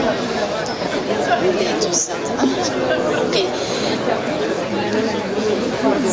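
Crowd chatter: many people talking at once, overlapping and indistinct, at a steady level.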